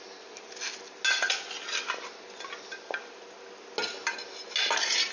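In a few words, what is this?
boiling water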